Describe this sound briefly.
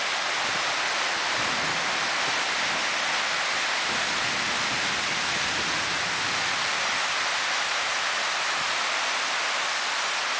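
Heavy rain pouring steadily onto pavement, a dense, even hiss that does not let up.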